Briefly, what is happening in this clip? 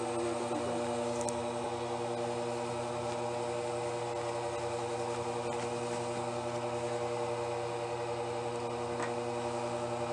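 Steady electric hum of an idling Jontex industrial sewing machine's motor, left running while the needle is stopped, with light fabric handling and a couple of faint clicks.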